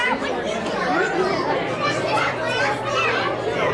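Crowd of visitors chattering, many overlapping voices including children's, with no single voice standing out, over a steady low hum.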